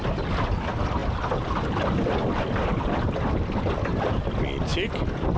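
Wind buffeting the microphone aboard a small boat under way, a steady rushing noise with an uneven low rumble.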